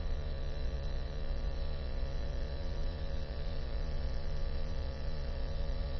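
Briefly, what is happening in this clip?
Steady electrical mains hum, a low buzz with a stack of overtones, with a faint thin high whine over most of it; no machine strokes are heard.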